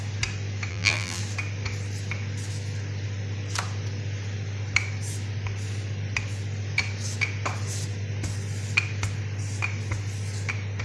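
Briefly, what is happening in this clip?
Scattered light knocks and clicks, a few with a short ring, from a wooden rolling pin and gloved hands working bread dough on a wooden cutting board, over a steady low hum.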